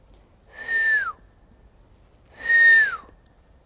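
A person whistling twice, two short notes a couple of seconds apart, each held steady and then dropping in pitch at its end.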